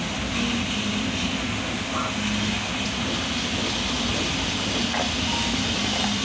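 Steady background whoosh with a low hum that comes and goes, and a few faint light clicks as a 3D-printed plastic model is handled and turned over.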